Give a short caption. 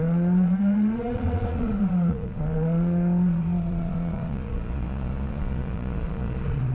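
Toyota Altezza's engine heard from inside the cabin, revving up and down as the car is driven hard around a snowy track. The pitch climbs and drops several times, with sharp dips between climbs and a few stretches held at steady revs.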